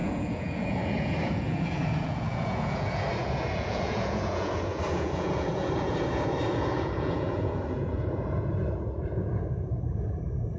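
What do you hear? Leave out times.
An aircraft passing overhead: a loud, steady engine noise whose tones slowly glide lower.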